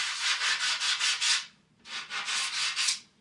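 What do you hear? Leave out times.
Sandpaper rubbed by hand along the edges of a wooden board.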